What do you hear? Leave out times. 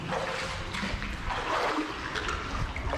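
Kayak paddling: a wooden Greenland paddle dipping and pulling through the water, with splashing and dripping from the blades and water running along the hull, under a concrete bridge arch.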